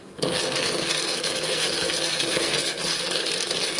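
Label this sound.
electric motor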